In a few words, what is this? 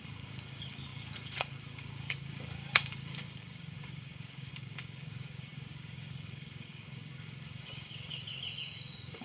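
bird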